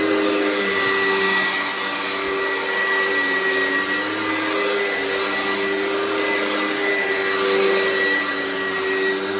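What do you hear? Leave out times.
Oreck XL upright vacuum cleaner running as it is pushed back and forth over carpet: a steady motor hum with a thin high whine, its pitch dipping and rising a little as it moves.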